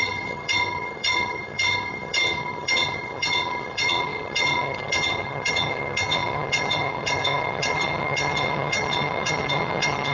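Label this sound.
freight train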